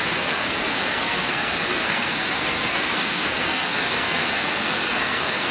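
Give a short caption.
Waterfall: a steady, unbroken rush of water pouring over the falls.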